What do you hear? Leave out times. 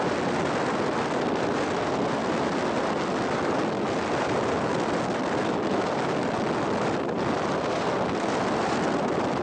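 Steady wind rush over the microphone of a camera riding on a moving Suzuki Raider R150 motorcycle, with the bike's engine and road noise underneath.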